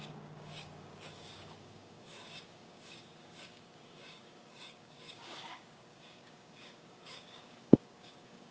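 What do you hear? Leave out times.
Fine paintbrush stroking oxide onto a pot.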